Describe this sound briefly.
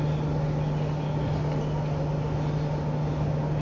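Steady gymnasium room noise: a constant low hum under a broad haze.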